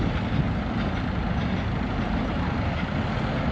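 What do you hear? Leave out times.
EMD G22 diesel-electric locomotive moving slowly along the track.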